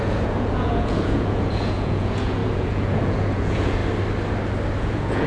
Golzheim, Düsseldorf, Deutschland, hall right - Düsseldorf, Ärztekammer Nordrhein, hall right
Inside one of the two main cube halls of the architecture. The sound of doors and steps reverbing in the high and huge glass and steel construction.
This recording is part of the exhibition project - sonic states
soundmap nrw - sonic states, social ambiences, art places and topographic field recordings